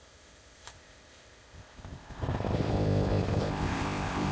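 Heater blower fan of a 1997 Suzuki Carry mini truck switched on about two and a half seconds in, running with a loud, steady rush of air from the dash vents. Before it comes on, only a low steady hum.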